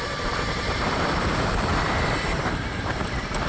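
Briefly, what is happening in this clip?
Electric go-kart's motor whining as it is driven at pace. The whine rises in pitch as the kart accelerates and fades as it slows for corners.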